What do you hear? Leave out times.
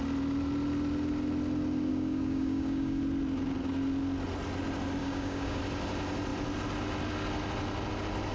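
Dirt bike engine running steadily under way on a gravel track, heard from a camera mounted on the bike.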